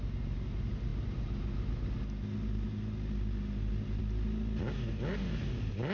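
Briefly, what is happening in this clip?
2016 Honda CBR1000RR's inline-four idling through a Yoshimura carbon-fibre slip-on exhaust.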